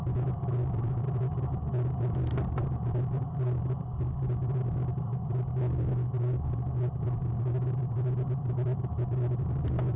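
Steady, loud low rumble of wind buffeting the microphone, with many brief clicks and crackles throughout.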